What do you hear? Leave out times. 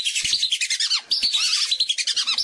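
Whistling ducks (belibis) calling, many rapid high falling whistles in a string of bursts with brief pauses: a belibis lure call.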